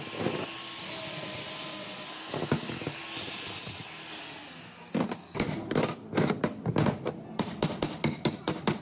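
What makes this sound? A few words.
angle grinder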